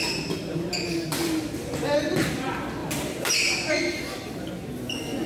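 Badminton rally: several sharp racket strikes on the shuttlecock, with short squeaks of sneakers on the court floor, ringing in a large echoing hall over the chatter of onlookers.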